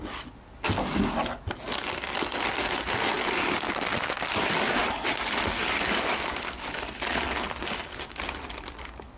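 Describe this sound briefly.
Parcel packaging being torn open and handled: paper and plastic wrapping crinkling and tearing.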